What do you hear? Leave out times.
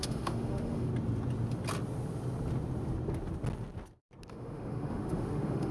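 Car driving, heard from inside the cabin: steady engine and road noise with a few faint clicks.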